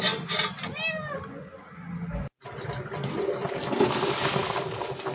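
A domestic cat meows once, about half a second in: a single call that rises and falls in pitch. After a break, a pot of broth on the stove simmers with a soft, steady hiss.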